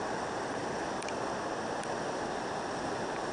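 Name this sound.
whitewater rapid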